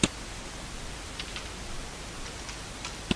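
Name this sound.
computer keyboard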